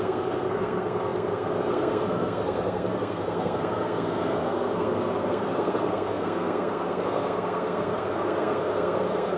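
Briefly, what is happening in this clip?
Crawler bulldozer engine running steadily, a dull muffled drone with no highs, as on an old film soundtrack.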